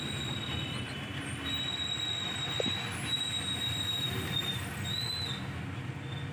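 Truck engine and road rumble heard from inside the cab as the truck rolls slowly, with a high, thin squeal running over it that holds for a second or two at a time and breaks off several times.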